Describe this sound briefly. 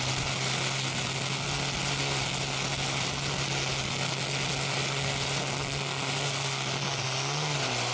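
Husqvarna 325iLK battery string trimmer spinning square .080 trimmer line at a steady high speed while edging grass along a concrete sidewalk: a constant whirring hum with a dense hiss of cut grass and line striking the pavement edge.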